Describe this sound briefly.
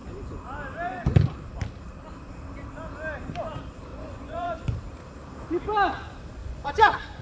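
Players' shouts across a five-a-side astroturf pitch, punctuated by sharp thuds of a football being kicked.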